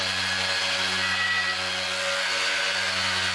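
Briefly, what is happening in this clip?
Small corded handheld power tool with a sanding head, running steadily as it sands cured JB Weld epoxy filler on an aluminium motorcycle wheel.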